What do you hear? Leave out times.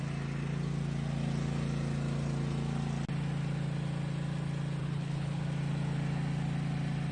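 Cub Cadet LT1 riding mower engine started with its newly fitted electric starter.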